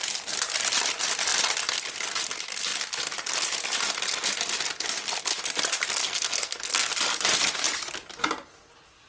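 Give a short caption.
Silvery anti-static plastic bag crinkling and rustling as it is handled and lifted out of foam packing.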